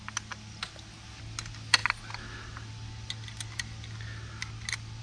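Scattered light clicks and taps of small metal parts being handled as a SPID RAU rotator's worm-drive motor housing and its greasy gear plate are fitted back together, with one sharper click about two seconds in, over a steady low hum.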